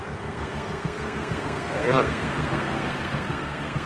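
Steady background noise with a low hum, and one short vocal sound from a person, a brief rise and fall in pitch, about two seconds in.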